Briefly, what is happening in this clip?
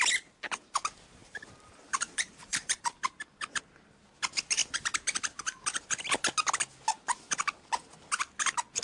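An animal bleating.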